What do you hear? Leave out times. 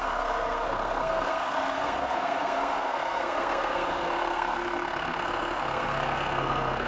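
Porter-Cable Tiger Saw reciprocating saw with a Diablo automobile-dismantling blade cutting through the steel shell of a water heater tank.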